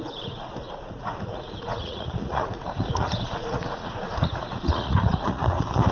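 Hoofbeats of a ridden grey horse on an arena's sand surface, a run of soft, uneven thuds that grow louder as the horse comes closer.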